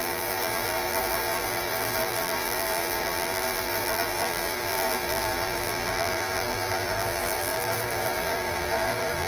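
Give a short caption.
Violet ray high-frequency electrotherapy machine running, its glowing glass electrode and coil giving a steady electrical buzz.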